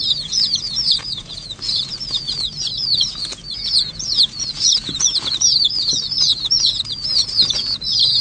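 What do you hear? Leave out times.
A crowd of young chicks peeping without pause, many short, high, falling calls overlapping.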